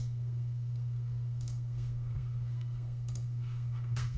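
About four sparse computer mouse clicks, spaced roughly a second and a half apart, with the last one the loudest. Under them runs a steady low electrical hum.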